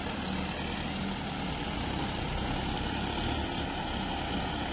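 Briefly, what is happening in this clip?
Mahindra tractor diesel engine under heavy load, pulling a loaded soil trolley through soft dirt where it is getting stuck.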